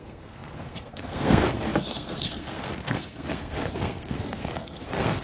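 Gloved hands kneading wet henna and beetroot-juice paste in a bowl: irregular soft squelches and rustling of the plastic gloves, loudest about one and a half seconds in.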